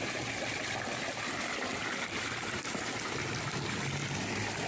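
Steady splashing and trickling of water from fountain jets falling into a swimming pool.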